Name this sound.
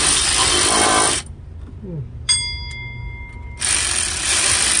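ratchet wrench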